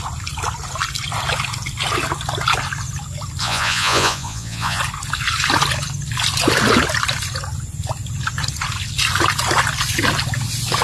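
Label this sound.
water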